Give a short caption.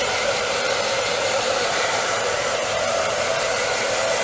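Handheld hair dryer running steadily, a constant rush of blowing air with a steady hum in it.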